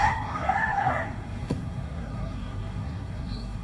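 A long crowing call, rising then falling in pitch, fading out about a second in. After it there is low background noise with a few faint high chirps.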